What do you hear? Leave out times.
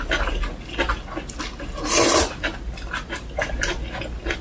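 Close-miked eating sounds of people chewing chewy canned whelk and spicy bibim noodles with water parsley pancake: a steady run of small wet smacks, clicks and crunches.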